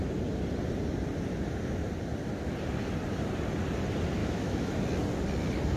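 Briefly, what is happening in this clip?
Ocean surf washing onto a beach, a steady wash of waves with wind rumbling on the microphone.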